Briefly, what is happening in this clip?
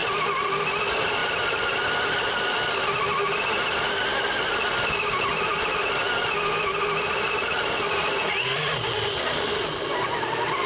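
Radio-controlled truck driving over dirt and gravel, heard from on board: the electric motor and gears whine, the pitch rising and falling as the throttle and speed change, over steady tyre and chassis rumble.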